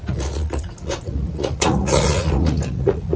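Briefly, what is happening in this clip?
Close-up chewing of raw leafy greens, with many small wet mouth clicks and a few louder crisp, crunchy bites spread through.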